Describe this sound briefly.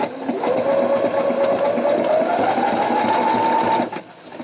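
Electric sewing machine stitching fabric in two runs.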